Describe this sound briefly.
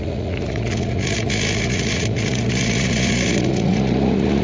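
Caterham Super Seven engine running at low revs, picked up close from the bonnet.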